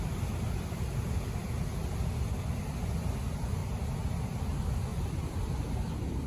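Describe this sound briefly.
Waterfall in full monsoon flow.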